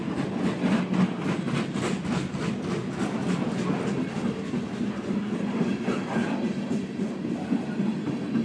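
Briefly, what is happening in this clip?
Freight cars of a passing train rolling by close at speed: a steady rush of steel wheels on rail with an even clickety-clack over the rail joints.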